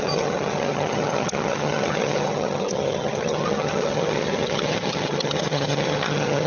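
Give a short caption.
Steady background noise of vehicle traffic, with a couple of brief faint clicks.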